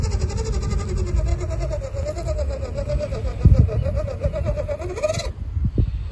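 RC crawler's WPL 370 electric motor and two-speed gearbox whining under load on a climb, the pitch wavering with the throttle. It rises briefly and cuts off about five seconds in, with a single thump a little before that.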